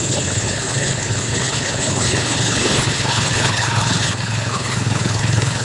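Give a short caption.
Motorcycle engine running steadily under way, with wind noise on the microphone and a steady high hiss.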